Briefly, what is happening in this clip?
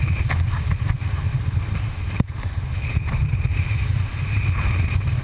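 Rigid inflatable boat running at speed: a steady, loud low rumble of the boat and water, muffled through a GoPro's waterproof housing.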